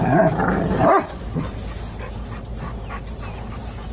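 Rottweilers grumbling at each other in play: a few short pitched grumbles that slide up and down in the first second and a half, the last and loudest a brief bark-like outburst, then quieter.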